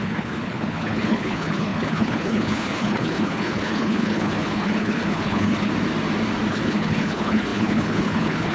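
R188 subway train on the 7 line moving through the station, with a steady rolling rumble and motor hum. A short high hiss comes about three seconds in.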